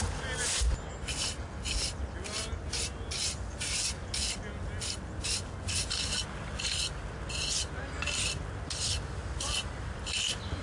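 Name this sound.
plaster scraping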